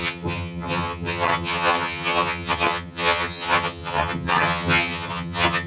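Scraper scraping and knocking against wall tiles in short, irregular strokes as tile grout is pressed into the joints.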